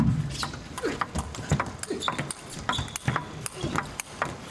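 Table tennis rally: the ball clicks rapidly back and forth off bats and table, with short grunts from the players on their strokes.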